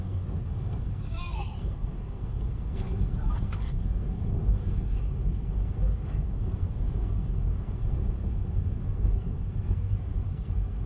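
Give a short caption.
Small car's engine and tyre noise heard from inside the cabin while driving on rural roads: a steady low rumble.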